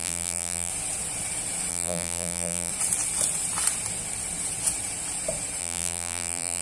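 Crêpe frying gently in a nonstick pan, a faint steady sizzle, with a few soft taps as a silicone brush spreads fat over its top.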